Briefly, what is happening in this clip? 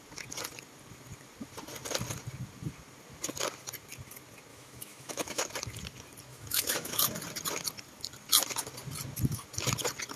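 Cats chewing and crunching dry puffed snack pieces, in irregular bursts of sharp crackles, with the rustle of a foil snack bag as a hand reaches into it.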